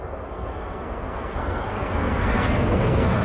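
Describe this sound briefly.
Mälartåg ER1 double-deck electric multiple unit approaching and passing close.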